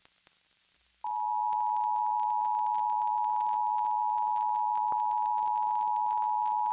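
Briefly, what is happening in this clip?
Emergency Alert System test signal on FM radio.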